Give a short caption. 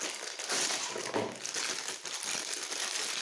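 Clear plastic packaging crinkling and a cardboard box rustling as a plastic washing machine tap is unpacked by hand, a steady run of crinkles.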